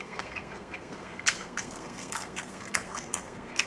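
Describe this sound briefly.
Close-miked eating: chewing of grilled pork belly and rice, with scattered wet mouth clicks and smacks and a few light taps of utensils against the food containers.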